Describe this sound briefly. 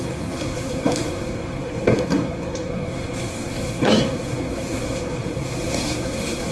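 Marker pen writing on a clear plastic food container lid, with scattered light taps and knocks of the plastic.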